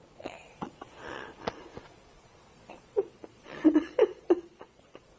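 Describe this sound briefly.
A young child sniffling, with short catching breaths and brief whimpers as he settles after crying, among scattered small clicks and knocks.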